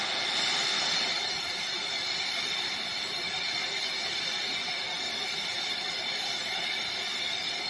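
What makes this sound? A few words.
gas torch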